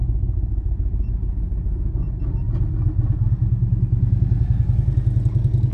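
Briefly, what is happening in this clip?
Honda GL1800 Goldwing's flat-six engine running with road noise.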